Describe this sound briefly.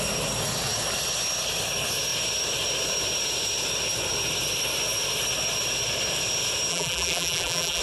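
Aircraft engine running steadily, a continuous drone with a steady high whine over it, typical of a jump plane at a skydiving drop zone.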